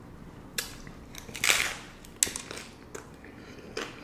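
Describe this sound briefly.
Crunchy hard-shell beef taco being bitten and chewed, with crisp crunches and clicks at irregular intervals.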